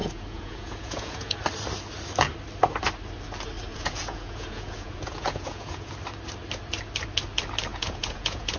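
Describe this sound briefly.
Ink blending tool dabbing Vintage Photo distress ink onto paper edges.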